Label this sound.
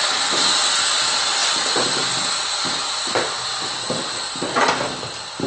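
air hose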